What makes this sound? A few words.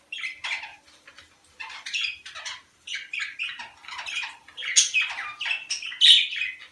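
budgerigar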